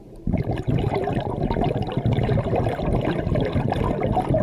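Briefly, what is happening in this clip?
Scuba diver breathing through a regulator underwater, four breaths in all. Each breath is a short hiss of inhalation.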